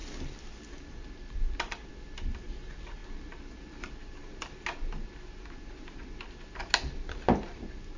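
Irregular light clicks and taps of a small screwdriver and fingers on the plastic battery cover of a toy RC car's remote control as its screw is undone.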